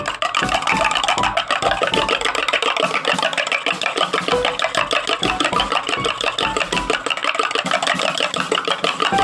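Spoon beating raw eggs in a stainless-steel tumbler, clinking against the metal sides in a rapid, steady rhythm as the eggs are whisked.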